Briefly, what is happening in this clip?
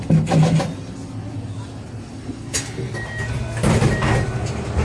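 Inside a stopped Kintetsu 22000-series (ACE) limited express car: a steady low hum from the train.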